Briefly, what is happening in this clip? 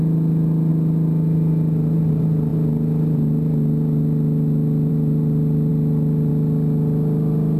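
NASCAR Cup car's V8 engine running hard at speed, heard from inside the cockpit.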